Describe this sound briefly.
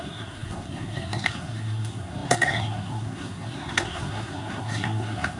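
Short bird calls and clucks now and then, over a low steady hum.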